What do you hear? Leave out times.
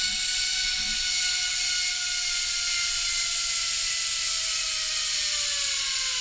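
Zip-line trolley pulleys whining along the steel cable, rising in pitch as the rider gathers speed, holding steady.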